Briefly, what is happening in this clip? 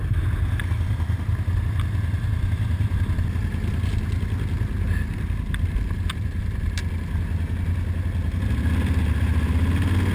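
ATV engine running at low speed while the quad rolls across a wooden plank bridge deck, with scattered clicks and knocks from the planks.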